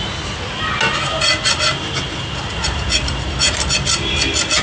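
Steel spatula stirring and scraping grated carrots in milk around a black iron kadhai. A sharp knock of the spatula on the pan about a second in, then runs of short scraping strokes.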